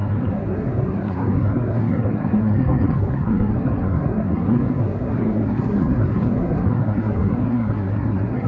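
Steady low mechanical rumble with a faint hum in it.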